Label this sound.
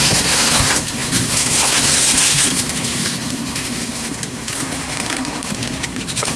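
paper towel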